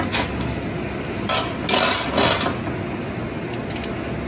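Metal clinks and clatter from a tandoor's wire grill rack and a metal tray being handled, with a longer scraping clatter about two seconds in and a few lighter ticks after.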